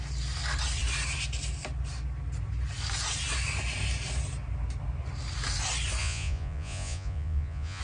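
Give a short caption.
Pages of a hardcover photobook being turned and smoothed by cotton-gloved hands: intermittent soft paper rustling and sliding.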